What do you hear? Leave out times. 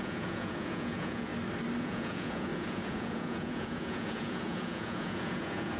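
Pneumatic conveying system for hand towels running: a loud, steady rush of air and machine drone with a thin high whine, and scattered light ticks.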